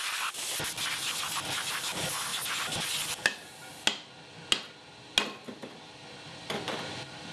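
Arc welding on a steel truck brake rotor, a steady crackling sizzle that stops about three and a half seconds in. Then a chipping hammer strikes the weld in four sharp knocks, followed by a few lighter taps.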